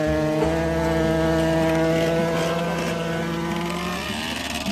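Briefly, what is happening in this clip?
Dirt bike engine revving.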